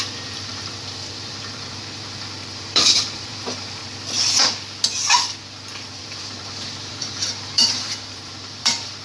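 Spatula scraping and clinking against an aluminium kadai while a thick cabbage curry is stirred with a little added water: about eight sharp clinks and scrapes, loudest around the middle and again near the end. A steady low hum runs underneath.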